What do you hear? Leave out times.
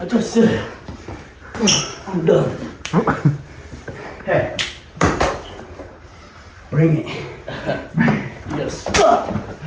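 Wordless vocal sounds from people wrestling, grunting and yelling, broken by several sharp smacks.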